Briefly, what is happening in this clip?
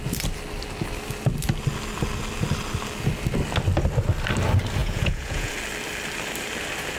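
Croissant dough sizzling inside a closed rotating waffle maker.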